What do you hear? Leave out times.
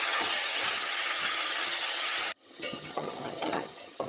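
Chicken pieces frying in oil in a metal pot, sizzling steadily as they are stirred with a metal spoon.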